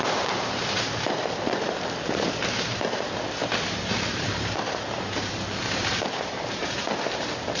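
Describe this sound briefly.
Fireworks and firecrackers going off all around in rapid succession: a dense, unbroken run of pops, bangs and crackles.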